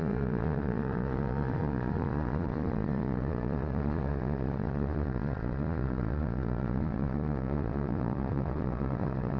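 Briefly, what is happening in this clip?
Suzuki GSX-R 750's inline-four engine at highway speed, its note climbing slowly several times as the bike accelerates in a high gear. Heavy wind rush covers much of the engine.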